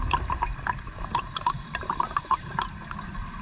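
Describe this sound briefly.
Scuba divers breathing through regulators underwater: short hissing inhalations alternate with longer bursts of bubbling exhaled air, a few breath cycles in all.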